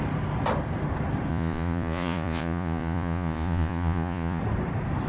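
Steady low rumble of street background noise, with a sharp click about two-thirds of a second in and two fainter clicks around two and a half seconds.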